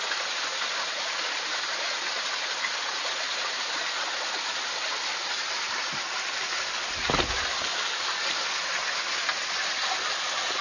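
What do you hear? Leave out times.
A small waterfall splashing steadily into a shallow rock pool, an even rush of falling water.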